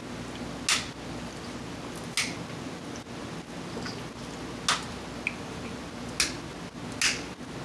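Wet lip smacks from sucking crab seasoning off the fingers: five sharp pops a second or two apart over a faint room hum.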